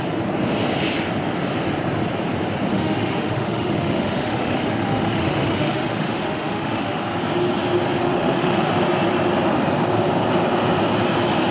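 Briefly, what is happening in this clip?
Boeing 737-700's CFM56-7B turbofan jet engines running at low taxi power: a steady rumble with a high whine over it.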